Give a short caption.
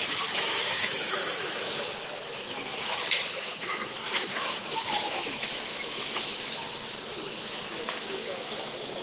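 Forest ambience: a bird giving short, sharp, high chirps one at a time.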